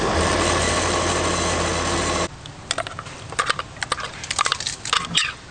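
Electric blender with a glass jar running, grinding chicken meat with curry paste into a thick paste; it runs for about two and a half seconds, then stops abruptly. After that, a spoon clicks and scrapes against the jar and a steel bowl as the paste is scraped out.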